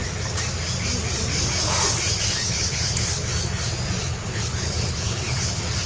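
Steady outdoor background noise: a constant low rumble under an even high hiss, with a brief swell about two seconds in and a few faint ticks.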